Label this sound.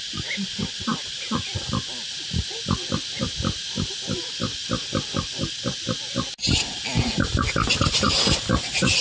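pig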